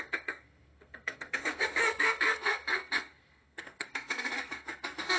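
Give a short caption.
Hand-blown duck call played as a competition calling routine: several runs of rapid, clipped quacks separated by short pauses.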